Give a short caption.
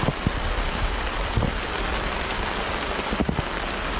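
Steady, persistent rain, with louder single drops striking close by at irregular moments.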